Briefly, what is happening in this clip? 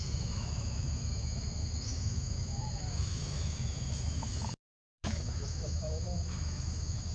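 Steady high-pitched chorus of insects.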